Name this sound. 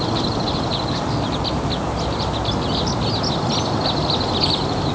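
songbird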